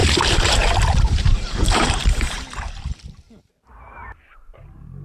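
Hooked smallmouth bass thrashing and splashing at the water's surface, with irregular splashes and sloshing for about three seconds before it dies away.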